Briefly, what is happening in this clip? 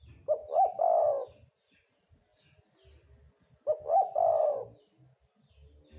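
Spotted dove cooing.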